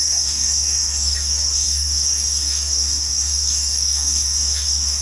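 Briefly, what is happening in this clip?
Steady high-pitched insect chorus trilling without a break, over a low steady hum.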